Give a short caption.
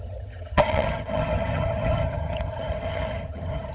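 Sea water sloshing and splashing against a GoPro's waterproof housing as it moves at and under the surface of shallow water, heard muffled through the case over a steady low rumble. Scattered knocks on the case.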